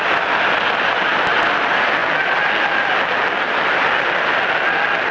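A large audience applauding and laughing in reaction to a sarcastic remark, a steady wash of clapping heard through an old, hissy archive recording.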